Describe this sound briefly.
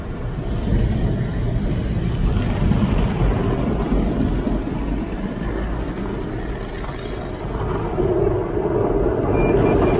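Automatic car-wash machine spraying water over the car, heard from inside the cabin as a steady rumbling rush of water on the glass and body.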